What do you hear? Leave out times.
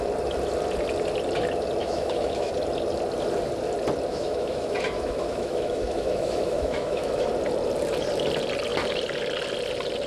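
Battered pork pieces deep-frying in a wok of hot oil: a steady bubbling sizzle over a constant low rush.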